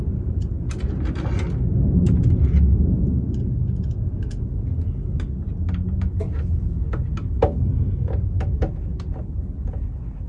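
Irregular light clicks and taps of hands working on a plastic sprinkler-controller enclosure, with one sharper knock about seven and a half seconds in, over a steady low rumble.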